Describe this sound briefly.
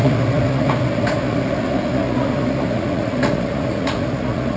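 A steady low mechanical hum with a few faint, scattered clicks.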